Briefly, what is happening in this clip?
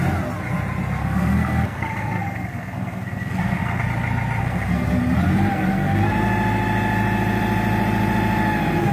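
Small wheel loader's diesel engine running under throttle while the front bucket is worked.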